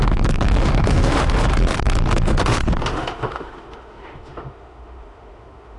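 Car crash picked up by an in-car camera: loud, overloaded crunching with many sharp cracks that stops abruptly about three seconds in. A low rumble and a few faint knocks follow.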